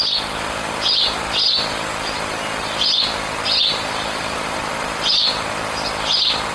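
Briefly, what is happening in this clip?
A bird calling over a steady outdoor background.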